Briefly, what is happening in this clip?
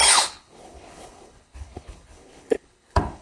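Power drill backing screws out of wooden benchwork legs.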